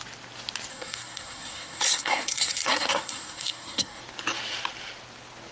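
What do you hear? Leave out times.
The plastic shell halves of a Hyundai Sonata smart key fob being handled and pressed together: scattered light clicks and taps, with a few louder plastic clacks.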